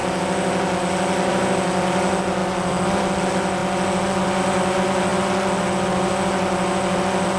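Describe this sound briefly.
Multirotor camera drone's motors and propellers humming steadily and loudly, their pitch shifting slightly now and then.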